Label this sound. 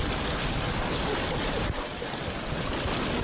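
stream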